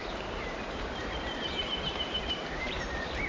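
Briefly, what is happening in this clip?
Steady noise of rain falling on the river.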